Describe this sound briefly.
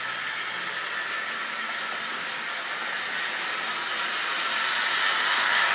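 A model railway train running round the track.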